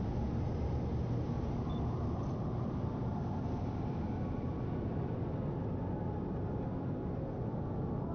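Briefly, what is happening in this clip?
Subway train pulling out of the station along the platform: a steady, loud rumble of the train running.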